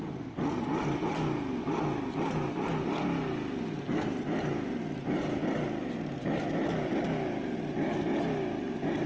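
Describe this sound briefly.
Mercedes-Benz CLS 63 AMG's stock 5.5-litre twin-turbo V8 and exhaust revved over and over while standing still, the pitch climbing and falling back with each blip of the throttle.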